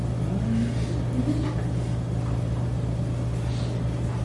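Steady low mechanical hum of the classroom's background noise, with a couple of faint brief murmurs about a second in.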